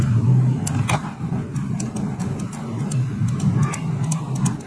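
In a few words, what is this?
computer mouse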